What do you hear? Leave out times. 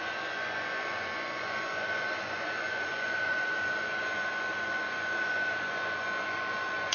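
Craft heat gun switched on with a click.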